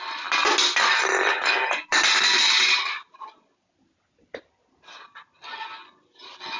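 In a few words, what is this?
soda can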